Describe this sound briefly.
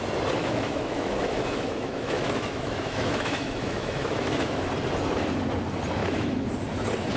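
Double-stack intermodal container train passing at speed: a loud, steady rumble of the well cars' steel wheels on the rails, with a running clickety-clack of clicks over the rail joints.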